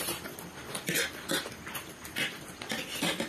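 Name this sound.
fork on plate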